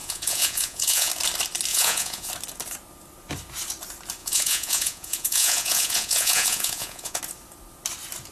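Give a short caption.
Foil trading-card packs crinkling as they are torn open and handled, with cards sliding and tapping as they are stacked on the table. The crackling comes in irregular bursts with short pauses between.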